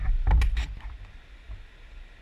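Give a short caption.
Mountain stream rushing steadily over rocks.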